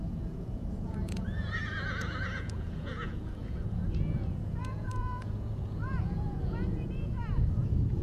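A horse whinnies about a second in, a wavering call lasting about a second. Several short rising-and-falling calls follow over the next few seconds, over a steady low rumble.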